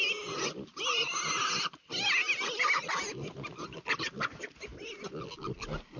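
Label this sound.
farm animals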